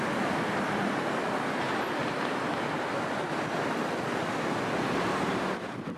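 Steady rushing noise of a busy city street, with a brief dip in level near the end.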